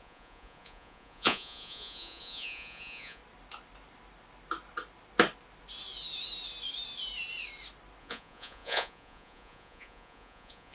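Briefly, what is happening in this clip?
ARROWMAX pen-style cordless electric screwdriver driving M3 screws into the 3D-printed plastic shell.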